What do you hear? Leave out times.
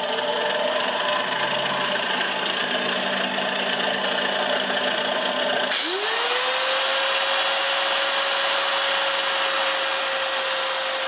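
A mini metal lathe spins up and runs.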